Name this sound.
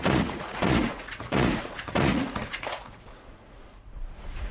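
gunshot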